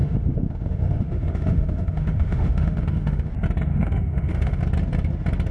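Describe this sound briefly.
Shelby Cobra–style roadster's engine running through its side-exit exhaust pipes as the car rolls slowly past at low revs, a steady, deep sound.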